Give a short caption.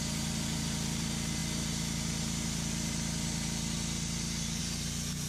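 Wood-Mizer LT35 portable band sawmill running steadily while sawing 2x4s from a white pine cant.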